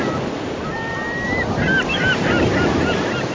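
Birds calling with short rising-and-falling notes over a steady wash of waves and wind at the shore, the calls thickest from about halfway through.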